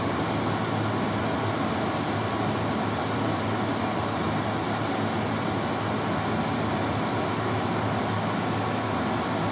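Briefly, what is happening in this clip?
Old-style bathroom hand dryer running continuously: a steady rush of blown air with a low motor hum underneath.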